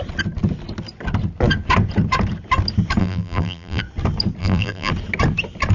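Handling noise: rapid, irregular clicks and rustles of a hand gripping and shifting the phone right at its microphone.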